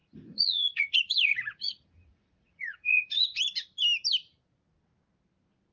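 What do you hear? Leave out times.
Oriental magpie-robin (kacer) singing.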